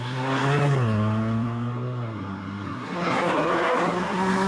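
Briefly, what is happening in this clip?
Volkswagen Golf R's turbocharged 2.0-litre four-cylinder pulling hard under full throttle.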